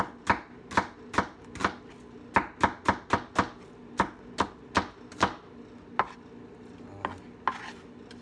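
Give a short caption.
Chef's knife slicing onion on a plastic cutting board.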